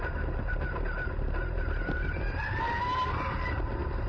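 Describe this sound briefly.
Dirt-track race car's engine running steadily, heard loud from an onboard camera in the cockpit.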